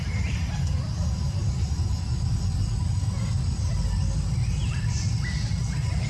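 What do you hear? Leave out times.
Bird calls.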